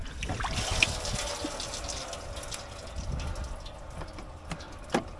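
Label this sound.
coolant draining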